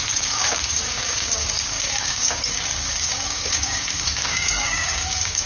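Minced garlic sizzling in a little oil in a nonstick frying pan: a steady hiss with frequent small crackles and pops.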